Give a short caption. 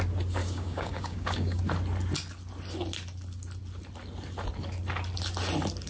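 Close-miked eating sounds: biting meat off a chicken drumstick and wet chewing of curry and rice, with many small clicks and smacks. Fingers squish through rice and curry on the plate. A steady low hum runs underneath.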